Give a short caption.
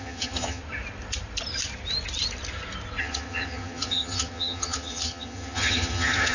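Light, sharp clicks and taps as the sections of a thin 7 mm alloy tent pole are fitted together.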